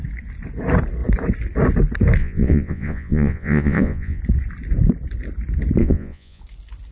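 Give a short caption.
Underwater audio on a camera in a waterproof housing.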